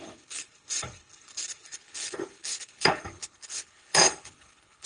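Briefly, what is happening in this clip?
A ladle knocking and scraping against an aluminium pressure-cooker pot and a ceramic bowl as thick broth is served: about a dozen separate clinks and scrapes.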